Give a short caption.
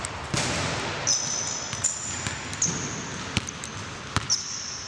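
A basketball is dribbled on a hardwood gym floor, with repeated sharp bounces. Sneakers squeak on the court in short high chirps throughout.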